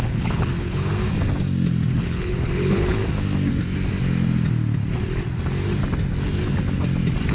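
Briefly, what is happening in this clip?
Honda TRX250EX quad's single-cylinder four-stroke engine running hard under throttle while the rider holds a wheelie.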